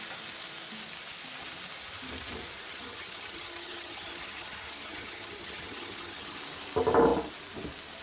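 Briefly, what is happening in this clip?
Swordfish steak sizzling steadily on a hot plancha while it is seared for a crust.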